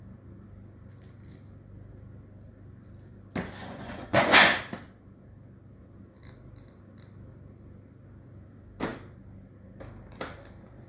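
Small plastic stationery pieces (eraser, sharpener, pencils) handled and lifted out of a plastic packaging tray: a loud scraping clatter about three and a half to four and a half seconds in, then a few sharp clicks and taps, over a faint steady low hum.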